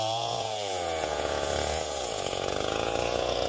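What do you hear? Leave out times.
Stihl MS070 two-stroke chainsaw ripping a coconut palm trunk lengthwise into planks.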